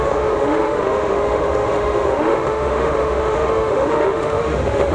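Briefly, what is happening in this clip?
Suzuki GSX-RR MotoGP bike's inline-four engine running at a fast idle with repeated quick throttle blips.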